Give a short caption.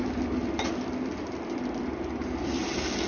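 Spoonfuls of chana dal and vegetable batter dropped into the hot, oiled cavities of an appe (paniyaram) pan, sizzling in the oil, with a few sharp clicks of the metal spoon against the pan.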